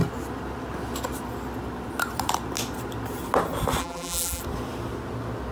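Small objects set down on a desk and a glass mirror tray: a few light clicks and taps, with the loudest, a sharp tap, about three and a half seconds in. Among them is a plastic lip balm tube being stood on the tray.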